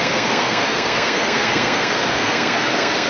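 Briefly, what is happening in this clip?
Steady, even background hiss with no change in level.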